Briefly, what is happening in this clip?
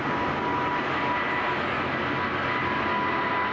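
Boeing 777-200ER's twin turbofan engines spooling up for takeoff.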